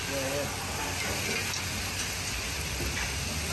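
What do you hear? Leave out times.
Water buffalo steaks, corn and fries sizzling in a cast-iron grill pan over a gas flame: a steady frying hiss.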